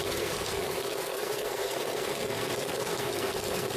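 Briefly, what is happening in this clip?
Heavy downpour: a steady hiss of rain with a dense patter of drops.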